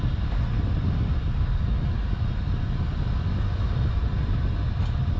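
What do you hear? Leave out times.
Small fishing boat's engine running steadily under the deck work, with faint clicks and knocks here and there.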